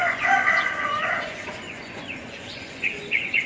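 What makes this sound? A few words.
rooster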